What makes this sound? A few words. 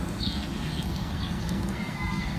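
rooster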